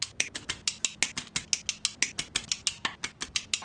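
Rapid clicking and snipping of hand wire strippers and crimpers working on harness wires, about six clicks a second. Near the end the clicking stops and a heat gun's short steady hum takes over.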